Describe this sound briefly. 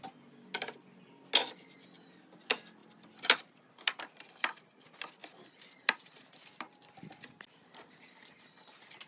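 Wooden boards and tools being handled on a workbench: scattered sharp knocks and taps.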